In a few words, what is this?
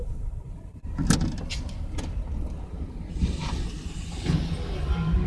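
road traffic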